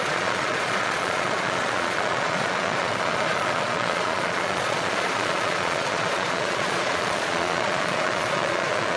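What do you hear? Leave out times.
Kadıoğlu Nutmec 180ED walnut hulling machine running, a load of fresh walnuts tumbling in its bristle-lined drum under water jets: a steady churning noise that does not let up.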